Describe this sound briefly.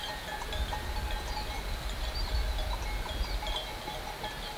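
Bells on a grazing flock of sheep clinking irregularly, with many short small tones at several pitches overlapping.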